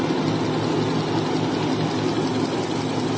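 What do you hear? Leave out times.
Semi-automatic maxi-roll slitting and rewinding machine running steadily as it cuts and winds tissue paper: a continuous mechanical drone with a steady hum underneath and no breaks.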